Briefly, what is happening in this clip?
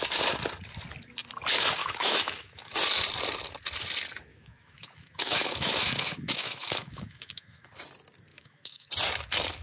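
Wet river gravel and rough gemstones being stirred and picked over by gloved hands in a perforated metal sieve, clattering and crunching in repeated short bursts.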